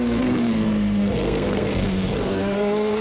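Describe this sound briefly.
Osella FA30 racing prototype's engine, first running at a steady low note.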